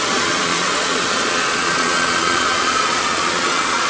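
Handheld heat gun blowing hot air steadily onto a silk screen, an even rushing noise with a faint high whine, as used to dry the paint on the screen.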